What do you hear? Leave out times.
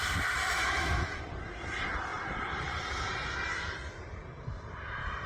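Model F-15 Eagle jet's engine whining as it flies overhead, the pitch rising and falling as it circles. It is loudest in a close pass near the two-thirds mark, where the whine sweeps sharply down in pitch as the jet goes by.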